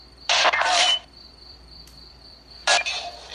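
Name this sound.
spirit box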